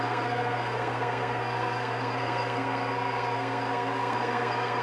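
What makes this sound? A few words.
electric motor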